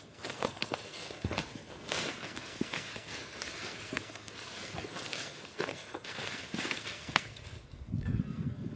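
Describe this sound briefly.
Footsteps of people walking through bush undergrowth, uneven crunching and rustling of vegetation with scattered short clicks.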